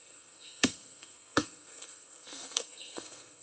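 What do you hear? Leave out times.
A hand tool striking into the earth of a mound, dug to reach buried monitor lizard eggs.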